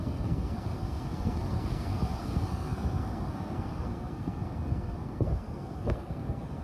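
Wind buffeting the microphone over the wash of surf breaking on a beach, with three sharp clicks in the last few seconds.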